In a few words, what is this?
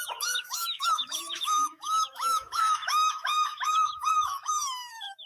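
chicken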